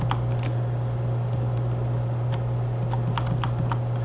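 Computer keyboard keys tapped to reload a browser page: three quick clicks at the start, then about five more spaced taps in the second half, over a steady low electrical hum.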